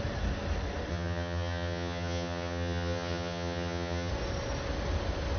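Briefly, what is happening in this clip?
Steady low rumble of a car heard from inside its cabin as it drives slowly.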